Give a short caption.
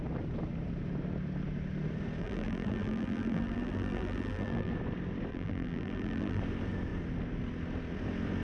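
Polaris ACE 570 SP's single-cylinder engine running while the machine is driven, its pitch rising and falling a little with the throttle.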